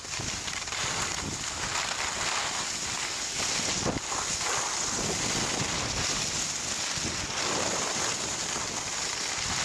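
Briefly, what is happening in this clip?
Wind rushing over the microphone of a camera carried by a moving skier, mixed with the steady scrape of skis on packed snow. The noise is loud and continuous.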